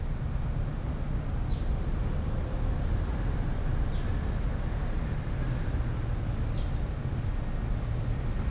竹北童玩公園, Zhubei City - in the Park
in the Park, Traffic sound, sound of the birds